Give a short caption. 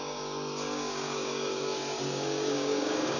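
Bench motor with a sanding drum running with a steady hum.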